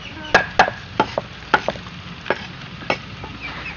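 A knife chopping red chillies on a wooden chopping block: about eight sharp, unevenly spaced knocks that stop about three seconds in.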